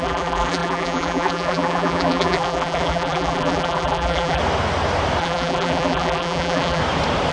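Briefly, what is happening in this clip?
Steady rumble of distant road traffic.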